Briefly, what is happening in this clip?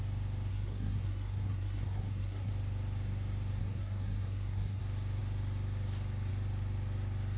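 The fuel trailer's pull-start engine running steadily at a constant speed, giving an even low hum. A few faint light clicks are heard over it.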